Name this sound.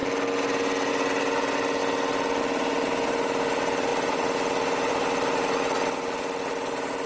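air compressor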